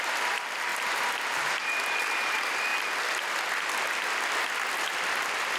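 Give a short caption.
Audience applauding steadily: a dense crackle of many hands clapping.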